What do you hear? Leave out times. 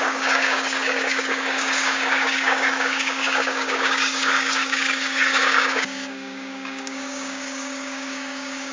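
Pressure washer spraying a tractor: a steady pump hum under the hiss of the water jet.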